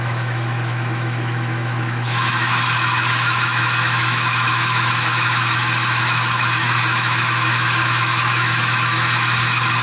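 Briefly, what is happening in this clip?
A South Bend 13-inch lathe's motor switches on and runs with a steady hum.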